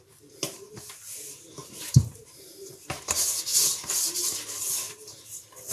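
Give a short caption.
Hands kneading stiff flour-and-ghee dough in a stainless steel bowl: irregular rubbing and squishing of dough and loose flour against the metal.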